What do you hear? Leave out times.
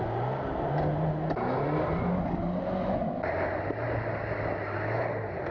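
Off-road 4x4 engines revving hard under load while driving through mud and dust, over a continuous rush of noise.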